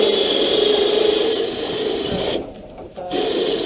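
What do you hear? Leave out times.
12-volt electric winch motor on a truck crane running under load with a steady whine, lowering a log.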